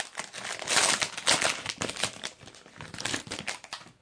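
Wrapper of a 2017 Elite football card retail pack being torn open and crinkled by hand: a dense, irregular crackling that stops shortly before the end.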